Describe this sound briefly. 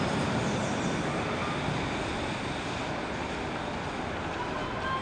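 Outdoor street noise with faint, distant crowd voices.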